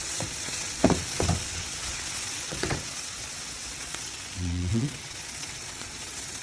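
Diced chicken breast sizzling in a hot nonstick frying pan as it is stirred with a spatula, with a few sharp clicks of the spatula against the pan.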